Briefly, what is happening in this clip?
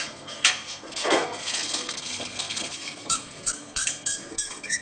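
Corkscrew worked into and drawing the cork from a wine bottle: small clicks and scrapes of metal and glass.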